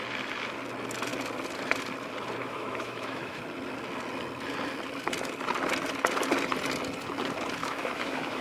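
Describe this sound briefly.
Mountain bike running over a dirt and gravel trail: a steady rattle and tyre noise, broken by frequent small knocks from bumps and a few louder ones.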